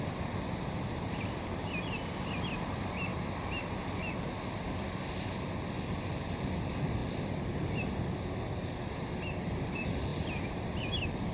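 Steady low rumble of wind on the microphone over outdoor background noise. A bird chirps in two runs of short high notes, about a second in and again about nine seconds in.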